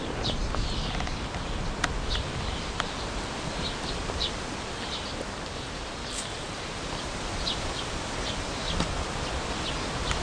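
Scattered short, high bird chirps over a steady outdoor hiss, with a few sharp clicks.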